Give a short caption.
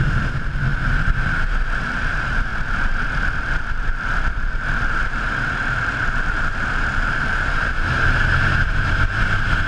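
Yamaha YZF-R125's single-cylinder 125 cc four-stroke engine accelerating.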